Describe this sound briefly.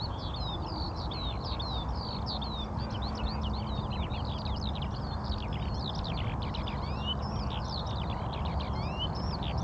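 Many small birds chirping densely and continuously over a steady low background noise.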